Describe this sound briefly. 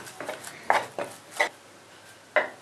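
Wooden spatula beating flour into hot butter and water in a saucepan to make choux paste: a fast, steady rhythmic stirring and scraping. It breaks off into a few separate sharp knocks of the spatula against the pan.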